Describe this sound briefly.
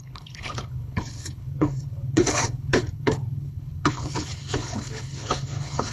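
Metal spoon stirring a watery milk-and-rice-flour mix in a steel bowl.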